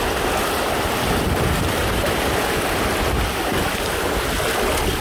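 Small waves washing in over a flat sandy beach, with wind buffeting the microphone in low rumbles.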